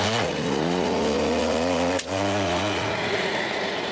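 A go-kart's small gasoline engine running hard under load as it tows against braided fishing line, its pitch dipping and then climbing. A sharp snap about two seconds in is the line breaking at the reel, after which the engine runs on at a slightly lower, steady pitch.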